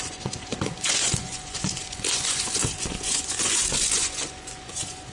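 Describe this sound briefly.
Plastic wrap on a tablet's retail box being cut and torn off, crinkling as it is handled.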